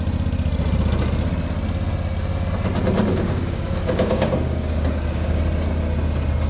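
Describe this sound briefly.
Ramrod 1350 mini skid steer's 35 hp gas engine running, its pitch rising and dipping as the tracked loader drives and raises its bucket.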